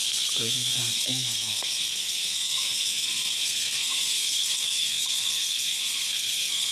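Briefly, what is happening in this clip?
Dense jungle insect chorus: a loud, steady, high-pitched shrill with a fast pulse. Short low voice-like calls break in a few times.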